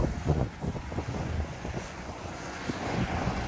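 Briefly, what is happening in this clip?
Several go-kart engines running as the karts lap the track, their pitch rising and falling with speed.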